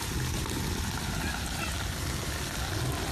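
Green beans sizzling in a frying pan over a brick rocket stove: a steady hiss with scattered small pops, and one sharper pop just under a second in.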